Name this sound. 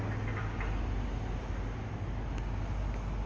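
gas burner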